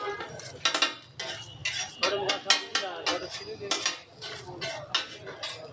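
Metal cooking utensils clanking and scraping against metal in quick, irregular strikes, several a second, some with a short ring.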